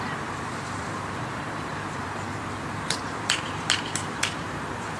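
Five sharp taps in quick succession about three seconds in: a tennis ball being bounced on the hard court. Steady traffic hum underneath.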